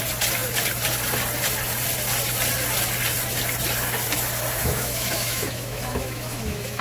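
Tap water running as conger eel innards are rinsed by hand, with small knocks and splashes; the water stops about five and a half seconds in. A steady low hum runs underneath.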